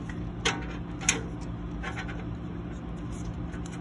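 Hands handling a plastic 92 mm CPU cooler fan and its cable: light scratching with two sharp clicks about half a second apart, about a second in, over a low steady hum.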